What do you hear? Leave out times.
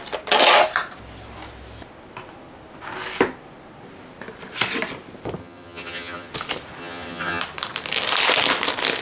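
Cardboard packaging being handled and opened: flaps and inner trays rubbing and scraping.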